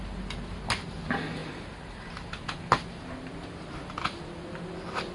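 Mora carving knife whittling a hazel stick: quiet, scattered clicks of the blade cutting into the wood, roughly one a second, the sharpest about two and a half seconds in.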